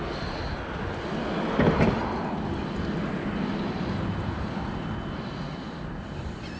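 A hooked carp thrashing and splashing at the water's surface, loudest about one and a half seconds in, over a steady rushing background. Faint honking calls near the end.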